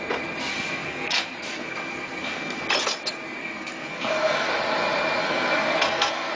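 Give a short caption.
Electric motor of a mop-binding machine running steadily with a constant whine, with occasional knocks and clatter of wooden handles and tools.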